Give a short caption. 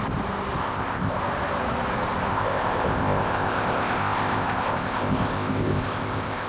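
Electric suburban train pulling out of the platform with a steady high whine over the rolling rumble.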